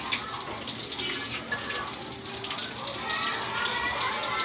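Hot cooking oil sizzling steadily in a wok as lumpia spring rolls deep-fry, an even hiss.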